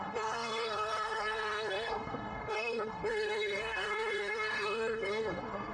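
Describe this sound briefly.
Siemens Duewag U2A light rail train horn sounding the long, long, short, long crossing signal, a single steady pitch, with a fainter horn giving three short blasts later. The horns are sounded because the crossing is under a stop-and-use-horn order, and the trains roll past throughout with a steady rumble.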